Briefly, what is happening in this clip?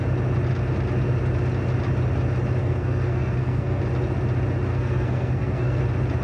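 Diesel locomotive engine running steadily, heard from inside the cab, with a constant drone and the noise of the train on the rails.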